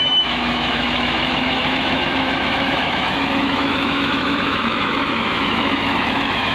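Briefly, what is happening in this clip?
Farm tractor's diesel engine running steadily under load as it pulls a tine cultivator through the soil.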